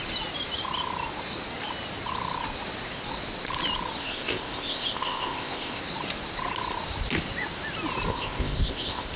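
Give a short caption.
Bushveld ambience.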